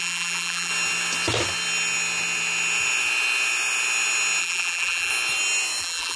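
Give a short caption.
Dremel rotary tool fitted with a cutting wheel, running at high speed.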